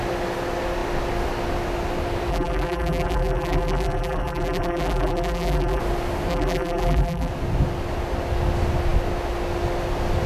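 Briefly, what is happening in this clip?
Standing Shinano Railway 115-series electric train idling, with a steady hum holding one constant tone over a low rumble.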